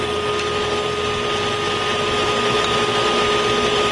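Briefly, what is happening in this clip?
A woodworking power tool's motor running steadily, with a constant whine over even noise and no change in pitch.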